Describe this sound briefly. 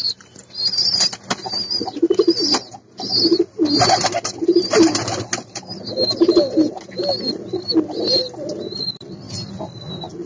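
Domestic fancy pigeons cooing over and over, with a run of high chirps above them. A few short noisy bursts of wing flapping break in.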